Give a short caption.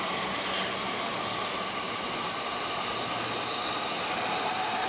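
Electric commuter train passing close by on the tracks below.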